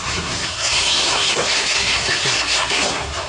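Several electric RC rock crawlers driving over rocks and logs in leaf litter, their motors running, with a few small knocks and a steady low rumble underneath.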